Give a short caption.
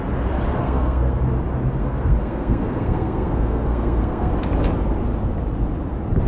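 City street traffic.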